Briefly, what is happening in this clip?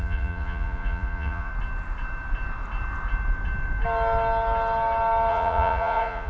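Diesel freight locomotive's horn sounding a long chord of several notes.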